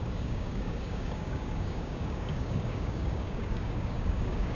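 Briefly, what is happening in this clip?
Wind rumbling on the microphone of a camera riding on a moving bicycle.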